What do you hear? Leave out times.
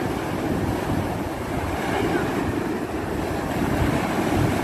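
Ocean surf breaking and washing up the beach, with wind rumbling on the microphone.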